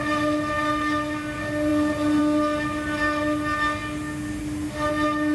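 CNC stone engraving router's spindle whining steadily at a high, even pitch as its bit cuts characters into a stone slab. The upper part of the whine dips briefly about four and a half seconds in.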